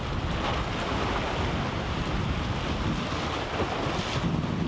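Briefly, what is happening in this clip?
Strong wind buffeting the microphone as a steady low rumble, over waves washing against jetty rocks.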